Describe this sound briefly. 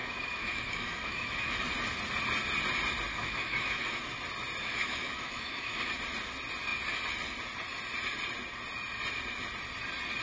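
Steady running noise of a vehicle in motion, a continuous rumble and hiss that swells and eases slowly.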